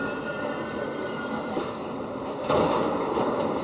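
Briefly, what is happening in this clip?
R68 subway car in motion, heard from inside the car: a steady rumble of wheels on rail.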